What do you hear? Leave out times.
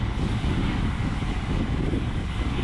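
Steady low rumble of wind buffeting the microphone of a camera on a bicycle ridden at speed, with faint voices now and then.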